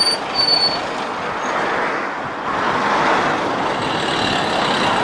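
Road noise and the running engine of a stopped colectivo bus, a converted school bus, with traffic going by. There is a brief high squeal twice within the first second.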